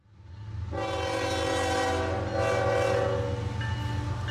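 Diesel locomotive horn sounding a chord of several notes over the low rumble of the engine, fading in over the first second and holding, with the notes shifting slightly about halfway through.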